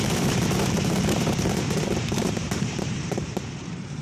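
Aerial fireworks going off in a rapid barrage, many crackling bursts and bangs overlapping. The barrage thins to a few separate bangs past the middle and fades near the end.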